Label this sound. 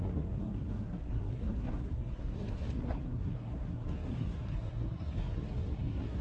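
wind noise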